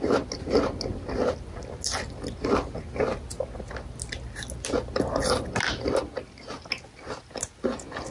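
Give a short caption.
A small apple being bitten and chewed close up: crisp crunches and wet chewing.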